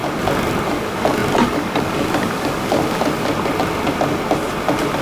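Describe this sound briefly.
Water boiling in a saucepan on a stove.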